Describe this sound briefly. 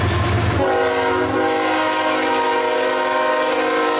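A CSX freight train's lead locomotive, a GE ES40DC, sounding its multi-chime horn in the grade-crossing signal: two long blasts, a short one and a long one.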